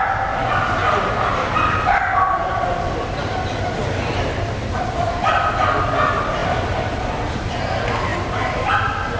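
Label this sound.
dog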